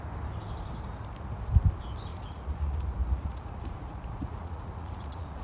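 Horse's hoofbeats on an all-weather riding arena surface: dull thuds, the loudest a double thud about one and a half seconds in, then a quick run of them a second later.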